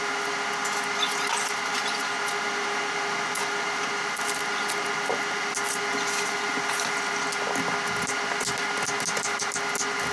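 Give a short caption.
Kitchen knife chopping an onion on a wooden cutting board: sharp taps of the blade striking the board in quick runs of several strokes, over a faint steady hum.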